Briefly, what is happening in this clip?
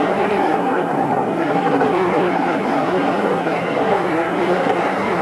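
Steady cabin noise of a jet airliner in flight, engine and airflow noise picked up by a camcorder's microphone at a window seat.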